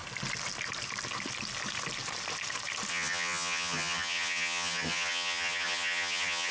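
Pieces of rabbit being laid into hot oil in a wide frying pan, the oil sizzling and crackling with many fine pops. The sizzle grows a little louder about half a second in as the meat goes in, then holds steady.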